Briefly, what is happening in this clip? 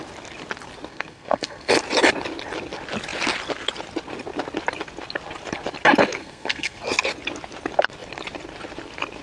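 Close-miked eating sounds: biting, crunching and chewing a sesame-crusted pumpkin pastry, with wet mouth noises and irregular crunches.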